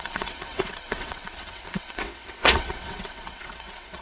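Computer keyboard being typed on fast, faint irregular key clicks with one louder keystroke about two and a half seconds in.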